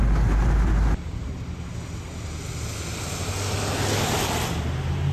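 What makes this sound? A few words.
wind, car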